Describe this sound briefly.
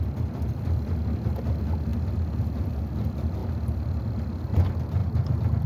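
Boat engine idling with a steady low rumble while it warms up.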